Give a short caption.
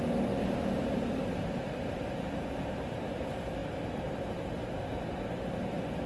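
Steady hiss of rain and tyres on a wet city street below.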